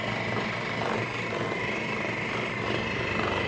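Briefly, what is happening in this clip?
Percussive massage gun running steadily, its head hammering rapidly into the muscles to loosen them up.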